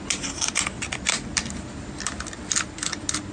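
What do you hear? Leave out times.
Irregular small clicks and taps from an Abu Garcia Ambassadeur 2500C baitcasting reel being handled, coming in clusters.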